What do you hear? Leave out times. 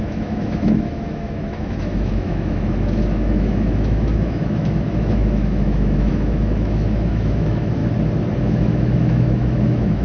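Double-decker bus driving, heard from the upper deck: a steady engine drone and road rumble, the low engine note stepping up and down several times as it works through the gears.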